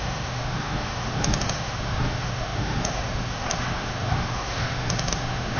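Computer mouse buttons clicking: a single click, a quick double-click about a second in, two single clicks around the middle, and another double-click near the end, over a faint steady low hum.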